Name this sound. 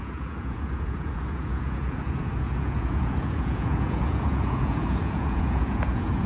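road traffic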